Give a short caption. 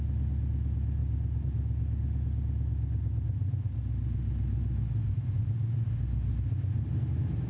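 2013 Ford Mustang GT's 5.0 V8 running through BBK headers, X-pipe and VariTune mufflers.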